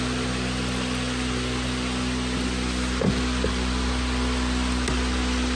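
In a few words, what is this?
chicken feeder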